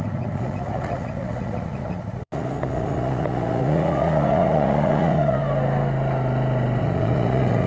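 CFMoto CF-800 side-by-side's V-twin engine running hard through mud and water, its pitch rising and falling as the throttle is worked. The sound drops out for an instant about two seconds in, then carries on with two swells of revving.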